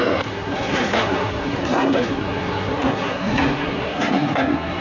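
About six irregular sharp knocks and clanks over a steady low background noise: boots and gear striking a ship's steel fittings as a compartment is cleared.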